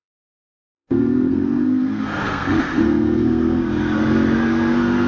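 Honda CG Titan's single-cylinder engine running on a straight pipe while the motorcycle is ridden, a steady, loud engine note with a brief dip about two and a half seconds in. The sound cuts out to silence for about a second near the start.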